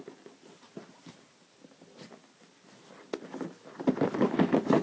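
Hands working to open the iPad 2's packaging: faint small clicks and rustles at first, then a burst of louder scraping and rustling of packaging about four seconds in.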